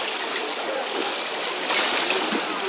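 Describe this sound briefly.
Water splashing from a swimmer's legs kicking while she holds a kickboard.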